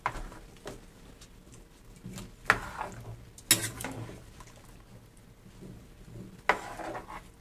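A metal spoon stirring chunks of vegetables in a clay cazuela, knocking and scraping against the pot's rim and sides in about five sharp clinks spread a second or more apart.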